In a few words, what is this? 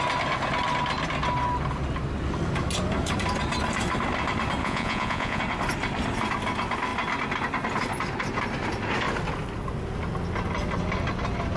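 bulldozer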